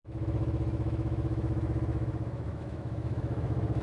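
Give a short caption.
Engine of a small goods truck running as it drives, heard from inside the cab.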